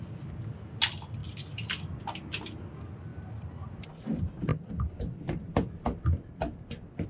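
Metal hand tool clinking and knocking against a Volvo Penta marine diesel engine: one sharp clink about half a second in, then a string of quick taps and clicks in the second half.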